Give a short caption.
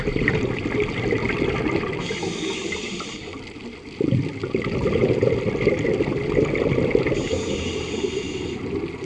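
A scuba diver breathing through a regulator underwater, heard through a waterproof camera housing.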